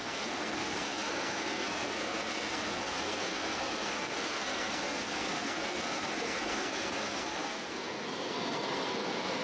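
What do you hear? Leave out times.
Water rushing over rocks from small waterfalls and stream rapids.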